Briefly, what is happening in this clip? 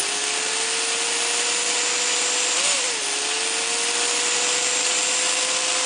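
Electric whisk beating eggs and sugar in a glass bowl.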